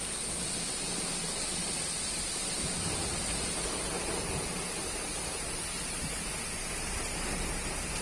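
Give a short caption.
Steady rain falling, an even hiss with a strong high-pitched edge and no breaks.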